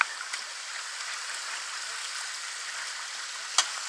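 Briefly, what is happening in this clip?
Water trickling steadily over the rock bed of a wet gully track.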